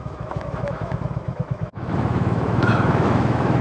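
Motorcycle engine idling with an even beat, then pulling away about two seconds in and running louder and steadier as the bike picks up speed.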